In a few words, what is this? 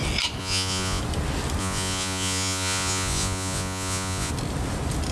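pruning shears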